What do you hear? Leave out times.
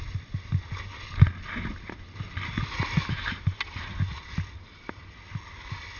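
Skis scraping over hard-packed snow through short turns in moguls.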